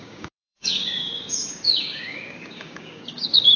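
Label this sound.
tiger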